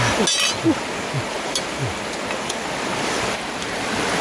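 Steady rush of a fast, shallow river running over rocks. About half a second in comes a sharp brief crackle, and a few short low falling murmurs sound in the first two seconds.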